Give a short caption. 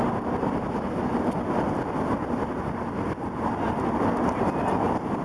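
Steady low outdoor noise of city traffic, mixed with wind buffeting the phone's microphone.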